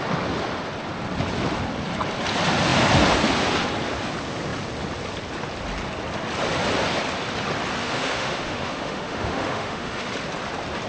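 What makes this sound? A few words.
ocean waves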